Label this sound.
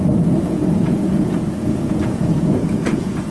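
thunder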